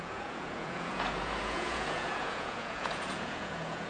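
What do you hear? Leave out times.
A bus driving past close by.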